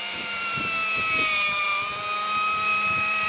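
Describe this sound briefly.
DCA electric plunge router running and cutting into pine.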